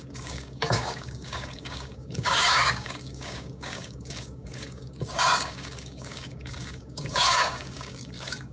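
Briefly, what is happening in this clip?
A spoon stirring egg noodles through a thick cream-of-mushroom sauce in a stainless steel pot.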